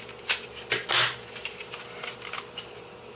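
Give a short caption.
Scattered light clicks and knocks of 3D-printed puzzle pieces and a screwdriver being handled.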